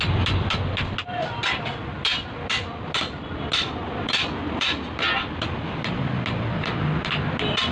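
Hand hammer striking an electric-motor armature held on a steel anvil block: a steady run of sharp metal-on-metal blows, about two a second.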